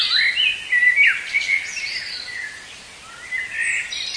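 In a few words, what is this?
bird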